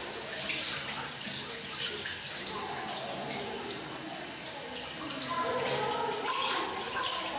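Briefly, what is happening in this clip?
Water running from a tap into a sink, with irregular splashing as hands scoop it over a face to rinse it with cold water.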